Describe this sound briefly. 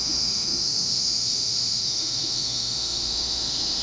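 An EMU3000 electric multiple unit braking into the platform. Its wheels and brakes give a loud, steady high-pitched squeal over a low rumble, and the squeal falls slightly in pitch as the train slows.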